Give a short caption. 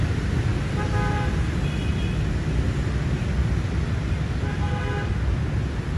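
City street traffic, a steady rumble of passing vehicles, with several short vehicle-horn beeps scattered through it.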